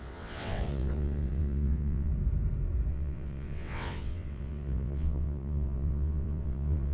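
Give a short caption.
Vehicle driving along a road, with steady low engine and tyre rumble.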